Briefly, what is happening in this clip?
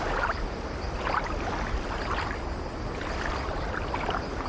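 Ocean surf: a steady wash of breaking waves, with frequent short splashes of water.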